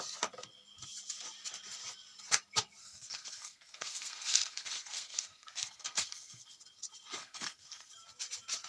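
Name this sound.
paper rustling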